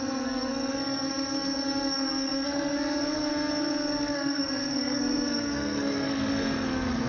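FPV quadcopter's brushless motors and 6045 bullnose propellers whining, heard from the onboard camera. The pitch slides down and up with the throttle, dipping low a little past the middle and climbing again near the end, over a steady thin high-pitched whine.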